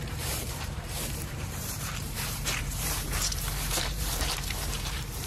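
Boot footsteps on a waterlogged, squishy lawn, a handful of soft steps that are most distinct in the second half, over a steady low rumble. The soaked ground is the sign of a French drain that is not carrying water away.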